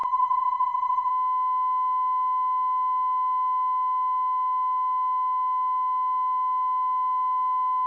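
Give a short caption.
Steady 1 kHz reference tone played with colour bars at the head of a broadcast videotape, held unbroken at an even level: the line-up tone used to set audio levels.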